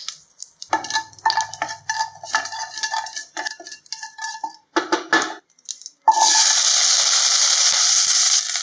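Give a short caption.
Tempering in hot oil in a pan.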